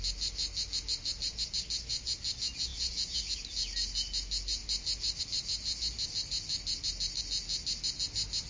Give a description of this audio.
Par une chaude journée d'été les cigales locales sont en pleine activité au pied du Molard de Vions .